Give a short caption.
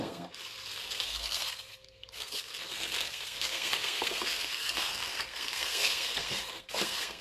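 Tissue paper crinkling and rustling as it is pulled back from shoes in a cardboard shoebox. It comes in long stretches with quieter pauses, and a couple of sharp knocks stand out.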